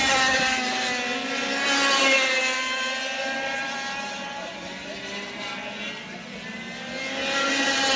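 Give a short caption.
Several F100 racing karts with 100cc two-stroke engines lapping the track. The engines' pitch rises and falls as the karts accelerate and pass, and the sound swells loudest several times as the pack goes by.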